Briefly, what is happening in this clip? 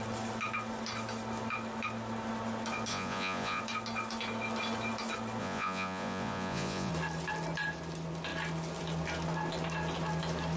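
Cubes of beef fat sizzling as they render in a cast iron pot, stirred with a wooden spatula that clicks and scrapes against the pan, over a low steady hum.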